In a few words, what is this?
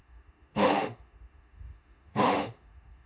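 dog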